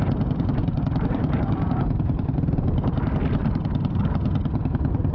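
Several dual-sport motorcycle engines idling together, a steady low, rapid pulsing. A higher hiss comes in near the end.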